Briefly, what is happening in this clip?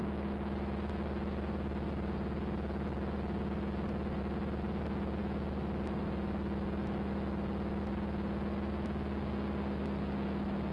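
An AT-6 Texan's Pratt & Whitney R-1340 nine-cylinder radial engine at takeoff power, heard from inside the cockpit: a loud, steady drone through the takeoff roll and climb-out.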